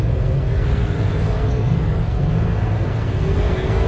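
Off-road 4x4 vehicle driving on a dirt trail: its engine running over a heavy low rumble, with the engine's pitch drifting slightly up and down.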